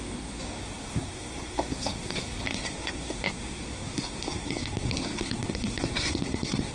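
Close, irregular clicking and crackling: a few scattered clicks, then a quick run of them from about four and a half seconds in.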